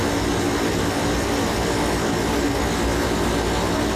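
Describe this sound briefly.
Steady background hum and hiss: a constant low mechanical drone with even noise over it and no distinct events.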